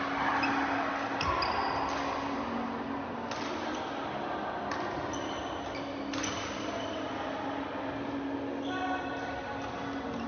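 Badminton rally: sharp racket strikes on a shuttlecock, a few seconds apart, and short squeaks of shoes on the wooden court floor, echoing in a large hall.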